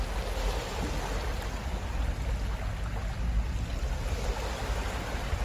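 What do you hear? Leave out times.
Small sea waves breaking and washing up over wet sand at the water's edge: a steady rush of surf that swells and eases from wave to wave.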